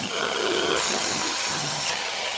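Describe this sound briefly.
Dyson upright vacuum cleaner running, its hose nozzle worked over a long-haired cat's fur.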